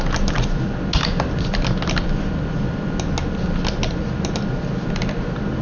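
Computer keyboard keys tapped in irregular single clicks, with a quick double tap about a second in, over a faint low hum.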